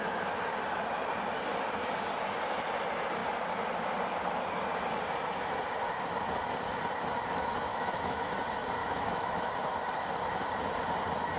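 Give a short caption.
Class 66 diesel locomotive approaching and passing.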